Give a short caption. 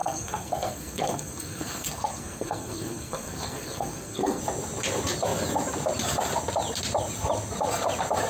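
Broody hen clucking on her nest of newly hatched ducklings.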